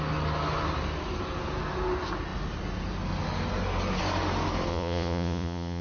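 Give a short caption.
Road traffic: a steady low motor hum.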